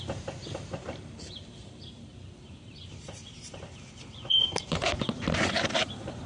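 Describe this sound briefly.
Bird calls in short, sharp bursts.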